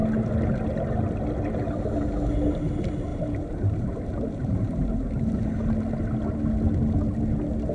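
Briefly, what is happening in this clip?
Underwater ambience: a steady low rumble of moving water, with a low two-note hum that fades in and out several times and a faint crackle above it.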